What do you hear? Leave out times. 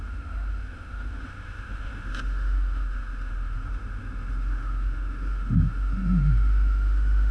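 ATV engine running on a rough trail, a steady low rumble with a constant higher whine.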